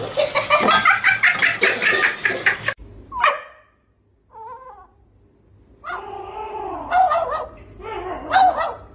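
A cat's rapid, stuttering chatter for about three seconds, then, after a short near-silent gap, several short yips and whines.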